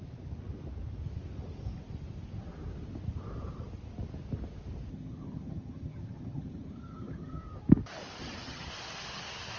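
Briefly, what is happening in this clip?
Outdoor rural ambience.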